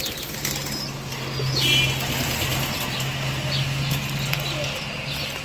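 Pigeons in a loft: wings flapping and brief high chirps from the birds, over a steady low hum. The flapping and rustle swell in the middle and die down toward the end.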